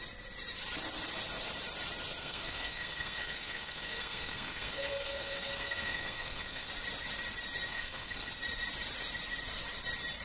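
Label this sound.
scraping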